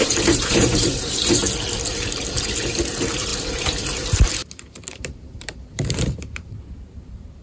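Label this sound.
tap water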